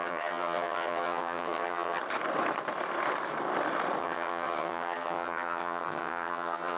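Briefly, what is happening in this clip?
Skateboard wheels rolling over brick paving with a steady, gritty rumble, broken by several sharp clacks of the board popping and landing tricks.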